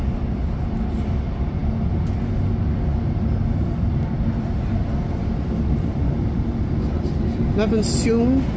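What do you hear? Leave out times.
Cabin noise of a Class 156 Sprinter diesel multiple unit on the move: a steady low rumble from the underfloor diesel engine and wheels on rail, with a constant hum.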